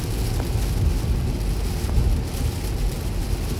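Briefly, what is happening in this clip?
Steady in-cabin noise of a car driving on a wet highway in heavy rain: a low road and engine rumble under the hiss of rain and wet tyres.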